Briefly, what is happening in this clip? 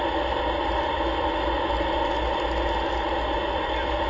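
Aircraft engine drone heard inside the cockpit, steady and unchanging in pitch and level.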